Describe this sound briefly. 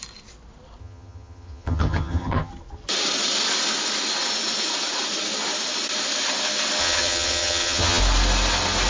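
A few sharp metal clicks and scrapes as stamped score-number discs are pried off a wooden rail with a screwdriver.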